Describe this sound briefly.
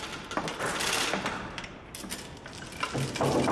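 Steel lifting chain rattling and clinking against a backhoe's rotary swing cylinder, with scattered sharp metal knocks.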